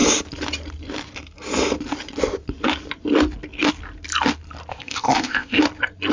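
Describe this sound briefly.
A person chewing food close to the microphone: a long run of irregular, crisp crunching bites and chews, some sharper and louder than others.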